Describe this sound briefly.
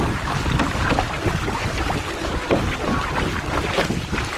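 Racing-kayak paddle blades splashing in quick strokes and water rushing along the hull of a K2, with the paddles of other kayaks close alongside splashing too.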